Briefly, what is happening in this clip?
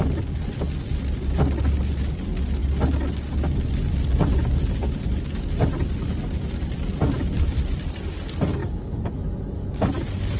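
Rain on a moving car, heard from inside the cabin: scattered sharp taps of drops hitting the windshield and roof over a steady low rumble of road and engine noise.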